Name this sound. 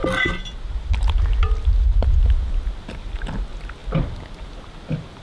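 cooking pot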